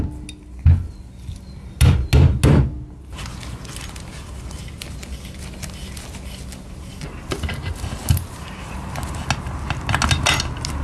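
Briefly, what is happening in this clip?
Sharp metal clinks and knocks as the parts of a hand drill's gear housing are handled and fitted back together. They come in clusters.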